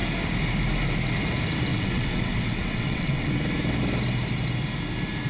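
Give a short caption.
Cabin noise of a Eurocopter EC120 Colibri helicopter in flight: the dense, steady drone of the rotor and its single turboshaft engine, with a steady high-pitched whine riding over it.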